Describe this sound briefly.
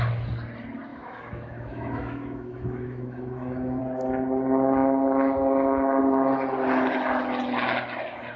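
Piston engine and propeller of an aerobatic monoplane, a loud drone whose pitch rises and falls again and again as the plane climbs, rolls and dives.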